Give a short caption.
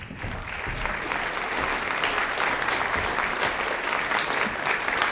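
Audience applauding in a hall.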